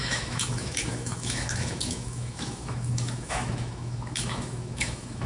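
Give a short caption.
Close-up wet chewing and mouth sounds: irregular smacks and clicks, over a faint steady low hum.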